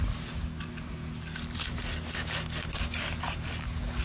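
Fillet knife cutting through a rock bass's tough scales and skin behind the gill, a run of short crackling scratches starting about one and a half seconds in.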